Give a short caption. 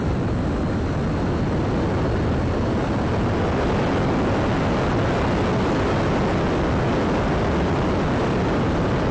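Steady rush of airflow noise on a radio-controlled V-tail glider's onboard camera microphone in flight.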